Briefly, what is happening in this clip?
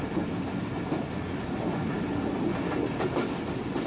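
Passenger train running at speed, the steady noise of its wheels on the rails heard from inside the carriage.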